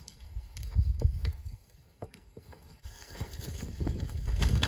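African elephants feeding close by: grass and brush being torn up and twigs snapping in sharp cracks, with heavy rustling steps through the dry undergrowth.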